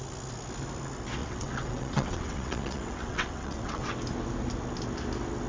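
Hermetic refrigerator compressor running with a steady low hum, pumping air because it holds no refrigerant. One sharp click about two seconds in, with a few fainter clicks.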